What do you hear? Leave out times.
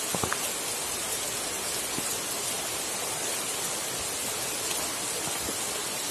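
Sudden rain shower falling steadily on tree leaves and a paved path, an even hiss dotted with scattered louder drops striking close by.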